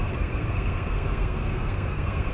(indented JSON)
{
  "title": "bus terminal, Trieste, Italy - bus leaving station",
  "date": "2013-09-07 19:45:00",
  "description": "Trieste bus termial near main station, a bus is leaving the terminal, buzz of electrical devices and aircon.\n(SD702, AT BP4025)",
  "latitude": "45.66",
  "longitude": "13.77",
  "altitude": "10",
  "timezone": "Europe/Rome"
}